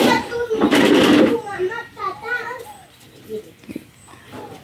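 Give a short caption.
Indistinct talk, including a child's voice.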